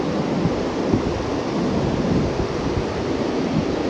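Steady, loud rush of water pouring from a dam spillway into the river pool, an even, unbroken noise.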